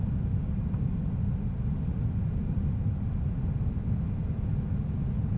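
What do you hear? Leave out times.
Steady low rumble of airflow and engine noise in an Airbus A320's cockpit on approach, with a few faint clicks.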